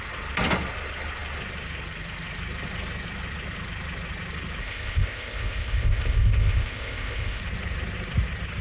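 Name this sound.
car engine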